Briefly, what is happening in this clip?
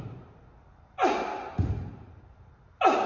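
Three dumbbell jump squats: each a sharp, forceful exhale as he springs up.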